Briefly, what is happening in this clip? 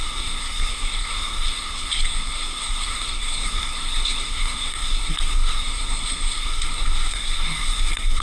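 Wind on the microphone and handling noise from a camera jostled by a moving climber: a low rumble throughout.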